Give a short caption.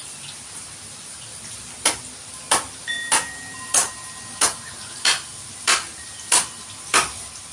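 Mallet striking a chisel into a forest red gum eucalyptus log while it is shaped into a didgeridoo.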